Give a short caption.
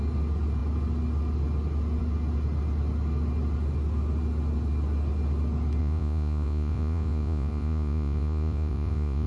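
Steady cabin noise of a Bombardier CRJ-900 regional jet in flight: the drone of its rear-mounted turbofan engines and the rush of air over the fuselage, a deep, even hum with a faint higher tone that comes and goes.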